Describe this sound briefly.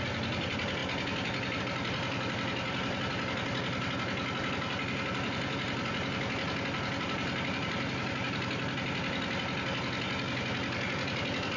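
A 'Dong-Dong' 2105A two-cylinder diesel engine running steadily at working speed, driving a Heller Seiyu rice huller and polisher while rice is being milled.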